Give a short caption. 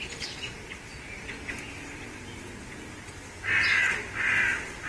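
Bird calls.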